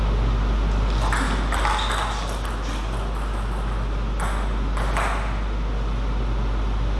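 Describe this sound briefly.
Table tennis ball clicking off the bats and table in short rallies, in groups of quick clicks with pauses between points, over a steady low hum.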